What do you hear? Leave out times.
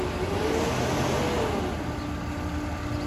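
Diesel engine of a wheeled armoured military vehicle running close by, loud and steady underneath.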